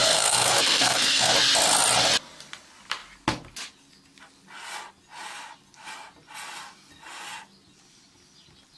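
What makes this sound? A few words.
hand mixer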